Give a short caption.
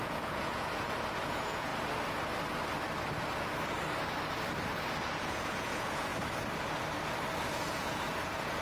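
Steady, unbroken noise of running vehicle engines and traffic, with a faint steady tone under it.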